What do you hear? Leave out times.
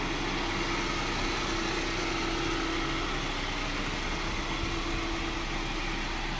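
A 1996–2000 Honda Civic's four-cylinder engine idling steadily.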